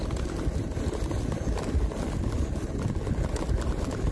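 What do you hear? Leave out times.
Wind buffeting the microphone of a moving bicycle, a loud steady low rumble, with tyre noise from rolling along a concrete bike path.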